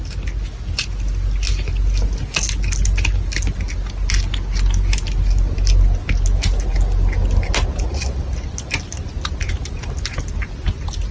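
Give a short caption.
Pomeranian puppy chewing and gnawing a raw pork backbone: irregular crunches and sharp clicks of teeth on bone and meat, coming in uneven bursts with short pauses.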